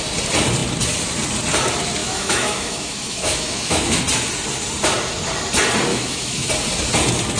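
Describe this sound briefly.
GZP-150 servo flow-wrap packing machine running.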